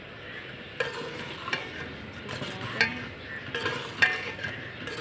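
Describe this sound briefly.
Metal spatula stirring and scraping okra in a frying yogurt-and-spice masala in an aluminium pot, the mixture sizzling.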